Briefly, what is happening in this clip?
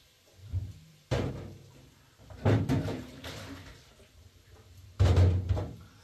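Intermittent knocks and clatter of objects being handled.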